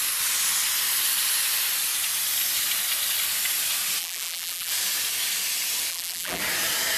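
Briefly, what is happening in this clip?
Hot-water extraction upholstery tool on fabric: its vacuum suction makes a steady, loud hiss.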